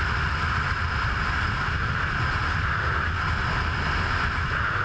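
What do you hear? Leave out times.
Loud, steady rush of wind over a GoPro's microphone during wingsuit flight.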